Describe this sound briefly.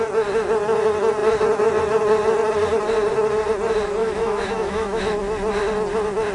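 Steady buzzing of flying insects, its pitch wavering constantly.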